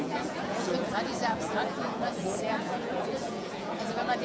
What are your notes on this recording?
One discutant compliments the arrangement of the exhibition, which creates an antmosphere reminding of an atelier: the sheathing of the ceiling was removed so that the harsh light shines directly onto the paintings. And, he says that especially with the laquer paintings Richter manoeuvres very close between "meaningful" and "arbitrary". And he is right! Some of these paintings look like IKEA industry prints.